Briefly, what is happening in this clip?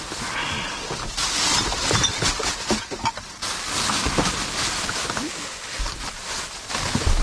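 Plastic rubbish bags, wrappers and foil rustling and crinkling as gloved hands dig through a dumpster full of rubbish.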